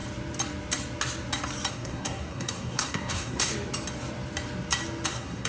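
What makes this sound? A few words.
spatula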